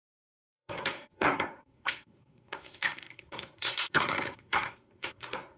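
A short beep, then more than a dozen separate sharp knocks and clatters of objects being set down one after another on a wooden tabletop, with a brief rapid rattle about two and a half seconds in.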